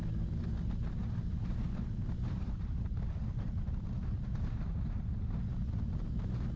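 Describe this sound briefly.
Motor scooter engine running at road speed, mixed with wind buffeting on the camera microphone.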